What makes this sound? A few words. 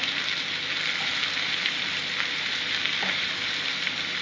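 frying onions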